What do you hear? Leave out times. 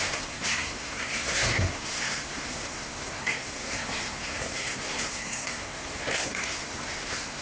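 Akara (bean fritters) deep-frying in a pan of hot oil.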